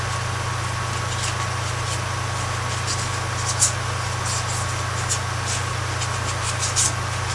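Paintbrush strokes on canvas: short, scratchy dabs and drags, a few a second and irregular, starting about one and a half seconds in. A steady low hum sits under them.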